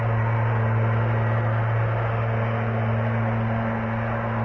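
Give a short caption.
A steady low hum with an even hiss behind it, unchanging throughout.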